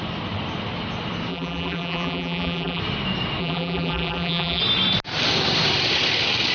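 Street traffic noise: a steady hum of motor vehicles on a town road. It breaks off abruptly a little over four and a half seconds in at an edit and comes back louder.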